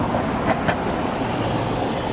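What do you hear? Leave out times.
City street traffic noise.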